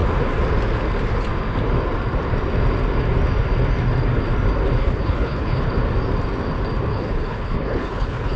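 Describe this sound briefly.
Steady rumble of wind buffeting the microphone and road noise from a vehicle moving along a street.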